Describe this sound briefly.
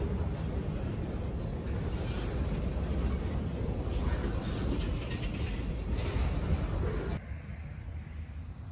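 Freight train cars rolling past with steady wheel-on-rail rumble and clatter.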